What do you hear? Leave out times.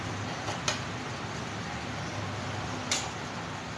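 Sugar syrup simmering on low flame in a pan with rasgulla balls, a steady bubbling hiss.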